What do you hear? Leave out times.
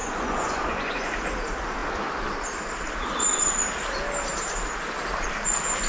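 River Severn running high and fast after heavy rain, a steady rush of water, with a few short high bird calls over it.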